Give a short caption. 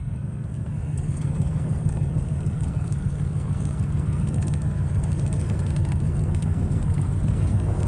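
A 1952 Mercury's flathead V8 running as the car drives on a gravel road, heard from inside the cabin with tyre and gravel noise.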